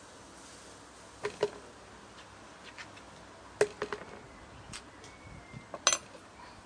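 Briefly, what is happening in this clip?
A metal spoon scooping avocado and knocking against a plastic container, and a knife tapping on a wooden cutting board.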